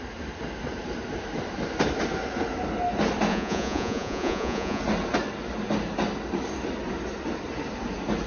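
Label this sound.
subway train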